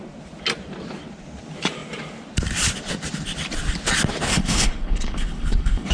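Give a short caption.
Scattered metal clicks and clanks from handling a small hand tool and the steel frame of a homemade bandsaw mill.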